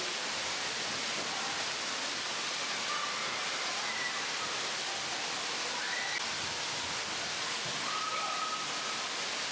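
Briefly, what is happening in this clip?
Steady rush of water pouring and splashing from a water-play structure and water slide. Faint short calls from distant voices rise above it now and then.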